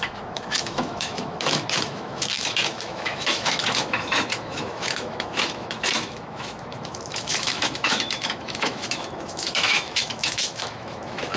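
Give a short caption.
Aluminum extrusions clattering and scraping against each other as the pile is handled, a rapid irregular run of metal knocks and rattles.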